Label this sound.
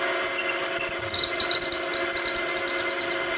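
drill press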